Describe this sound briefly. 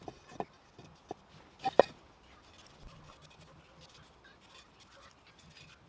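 A paintbrush scraping and dabbing paint onto a motorcycle engine side cover.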